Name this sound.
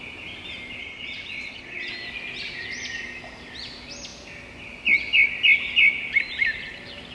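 birds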